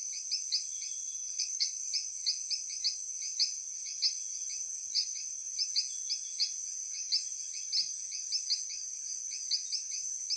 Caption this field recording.
17h30 primary / secondary forest mixed. Low impacted area (only walking trails). Exact localization to be verified/updated.